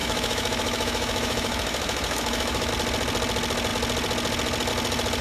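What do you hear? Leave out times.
Commercial embroidery machine stitching an applique patch onto a knit beanie: a fast, even needle clatter over a steady motor hum, running without a break.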